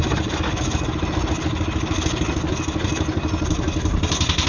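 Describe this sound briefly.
Vehicle running steadily along a road, with a constant hum.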